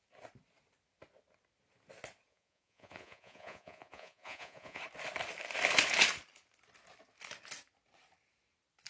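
A cardboard Lego set box being opened and its plastic parts bags tipped out: a few short rustles, then a long stretch of plastic bags crinkling, loudest about six seconds in, then a few brief rustles.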